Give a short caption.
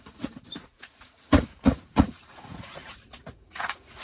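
A Cabela's folding army cot being set up: canvas rustling and the metal frame clicking and knocking as it is unfolded and pressed into place.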